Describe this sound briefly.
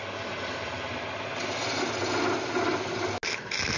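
Wood lathe running while a wooden stick rubs against the spinning wooden tray, a steady rasping hum.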